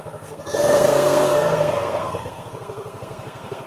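Yamaha Mio Soul i 125 scooter's single-cylinder four-stroke engine idling with a fast even putter, revved up about a second in and easing back toward idle. The sound cuts off suddenly at the end.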